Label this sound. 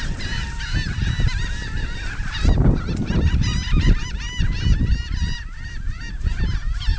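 bird flock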